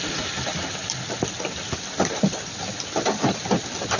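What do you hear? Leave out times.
Rain falling, with irregular drops pattering and dripping close by and a faint hiss underneath.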